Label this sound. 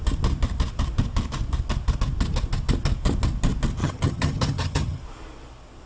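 paintbrush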